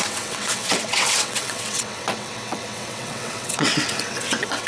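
Paper banknotes rustling and crinkling as they are handled and passed from hand to hand, in short scattered rustles, loudest about four seconds in.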